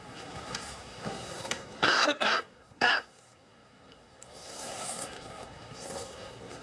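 A person coughing hard from the heat of extremely spicy noodles: three loud coughs in quick succession about one and a half to two and a half seconds in.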